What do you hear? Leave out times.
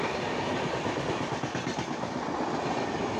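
Indian Railways passenger coaches rolling past close by: a steady rumble of steel wheels on the rails with a rapid clickety-clack.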